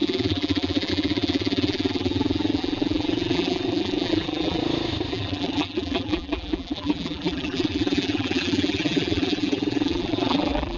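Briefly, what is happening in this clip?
Motorcycle engine running steadily under way, heard from on the bike with wind and road noise; the engine note drops away briefly a few times and picks up again.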